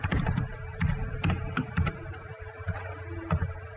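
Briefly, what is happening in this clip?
Typing on a computer keyboard.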